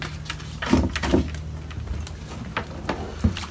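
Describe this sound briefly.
Scattered knocks, clicks and rattles of a caught fish and fishing tackle being handled at a boat's gunwale.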